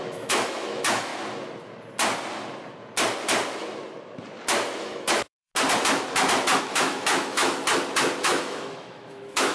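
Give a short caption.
Gunfire on an outdoor range from handguns and an AK-pattern pistol.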